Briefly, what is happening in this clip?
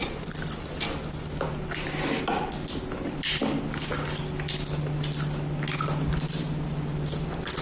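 Close-up eating sounds: a person chewing mouthfuls of puri with aloo dum, with wet smacking and many small mouth clicks in quick succession.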